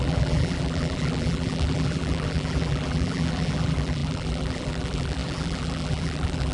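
Steady low rumble with an even hiss, with no separate knocks, calls or voices standing out.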